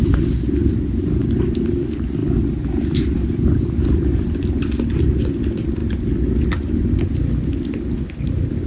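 Cat purring faintly and steadily while the kittens nurse, with scattered soft clicks of suckling and licking.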